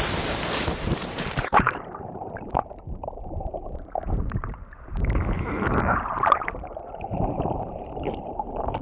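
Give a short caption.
Wind and breaking surf rushing over a sea kayak's deck.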